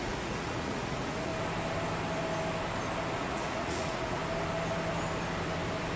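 Steady, loud machinery noise from a furniture factory's packing line, with a steady hum tone running through it. A short high hiss comes about three and a half seconds in.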